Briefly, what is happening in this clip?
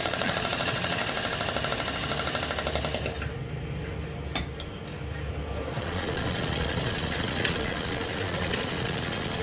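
Belt-driven wood lathe spinning a large wooden disc while a hand-held gouge cuts into its face: a steady scraping hiss from the tool over the low hum of the electric motor. The cutting noise drops out briefly a few times.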